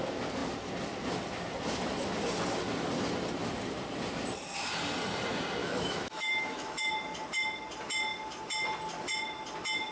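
Locomotive cab noise from a GE B23-7: the diesel engine running with a dense rumble and hiss. About five and a half seconds in it gives way to tank cars rolling past close by, with a steady wheel squeal and a high ringing that repeats about twice a second.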